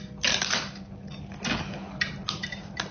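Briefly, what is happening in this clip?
Crispy roast-pork (lechon) skin being bitten and chewed close to the microphone.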